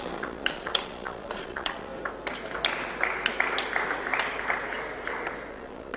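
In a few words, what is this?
table tennis ball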